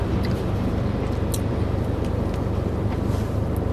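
Steady low rumble of a car running, heard from inside the cabin, with a few faint clicks.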